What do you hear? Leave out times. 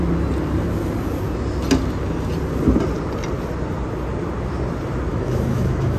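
Cardboard flat-pack furniture boxes knocking against a pickup truck bed as they are loaded: a few sharp thuds.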